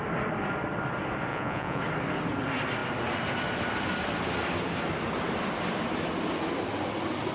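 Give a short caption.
Boeing 737-800 on final approach with gear down, its two CFM56-7B turbofans passing overhead.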